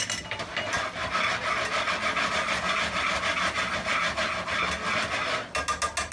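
Metal tongs scraping and stirring shallot and garlic frying in butter in a skillet: a steady raspy scraping for about five seconds, then a quick run of sharp clicks as the tongs clack against the pan, and a few more clicks near the end.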